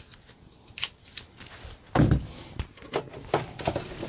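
Handling noise in a cramped cabinet: scattered clicks, taps and light rattles of hands and tools on an RV converter's wiring, with one heavy thump about two seconds in.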